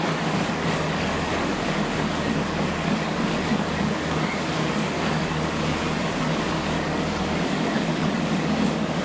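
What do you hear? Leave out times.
Heavy freight train rolling past, its long rake of wagons making a steady rumble on the rails.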